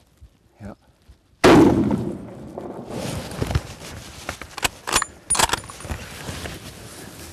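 A single rifle shot a little under two seconds in, very loud, its report rolling away over several seconds. About three seconds later come a few sharp metallic clicks and rattles.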